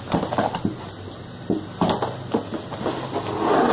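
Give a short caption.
Cardboard pedalboard packaging being handled and opened: several sharp knocks and taps of the boxes.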